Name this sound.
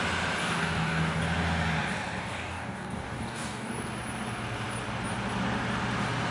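road traffic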